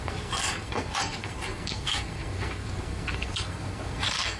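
Crunching and chewing of a Flamin' Hot Cheeto close to the microphone: a scatter of short, irregular crisp crunches.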